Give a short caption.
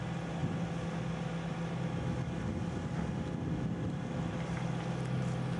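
Boat engine running steadily, an unchanging low drone with a steady hum.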